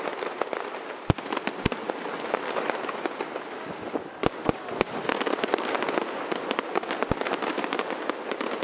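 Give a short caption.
Aerial fireworks display: a continuous dense crackle of bursting shells, with sharp single bangs scattered irregularly through it.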